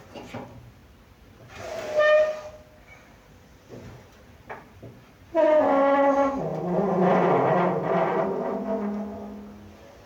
Sound effects > Objects / House appliances
Rusty locker door squeal / creak
Opening slowly a locker with rusty hinges. Recorded with Redmi 9 NFC. Good for games and movies